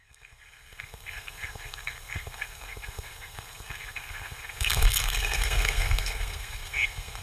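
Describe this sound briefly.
Mallard ducks feeding on snow, giving soft quacks and chatter.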